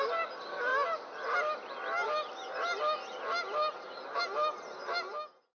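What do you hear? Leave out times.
Canada geese honking.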